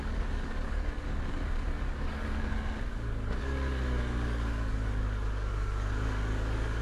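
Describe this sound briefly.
BMW R 1250 GS boxer-twin engine running under way, its revs dropping and climbing several times with the throttle, over a steady rush of wind and dirt-road noise.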